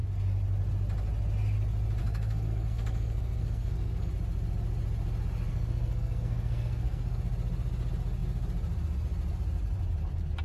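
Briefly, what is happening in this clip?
A 1976 Ford F-250 pickup's engine running while driving, heard from inside the cab: a low, steady engine note whose pitch shifts a couple of times as the truck changes speed.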